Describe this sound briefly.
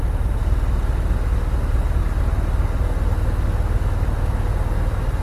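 Narrowboat's engine running steadily as the boat cruises along the canal: an even, low rumble.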